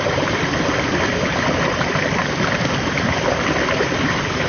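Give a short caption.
Small rocky stream running steadily, water spilling over a low ledge between boulders into a shallow pool with a constant splashing trickle.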